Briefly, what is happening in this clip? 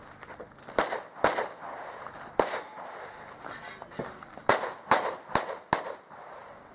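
Pistol shots from an IPSC handgun course of fire, fired in quick pairs and short strings with short pauses between groups as the shooter moves between positions.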